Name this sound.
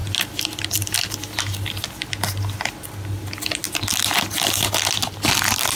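plastic bag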